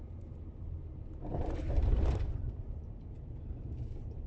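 Steady low drone of a diesel vehicle driving, heard inside the cab, with a strong gust of sandstorm headwind rushing against the cab for about a second about a third of the way in.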